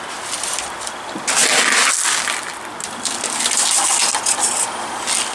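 Gritty granular bonsai substrate poured from a plastic cup into a plastic pot in one short, rattling pour about one and a half seconds in. The grains then crunch and click in scattered bits as they are pressed and worked in by hand.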